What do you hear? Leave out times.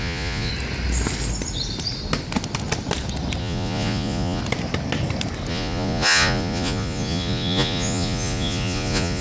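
Outdoor ambience with a few short bird chirps and scattered light clicks and knocks of a ladle and bowls against a metal cooking pot.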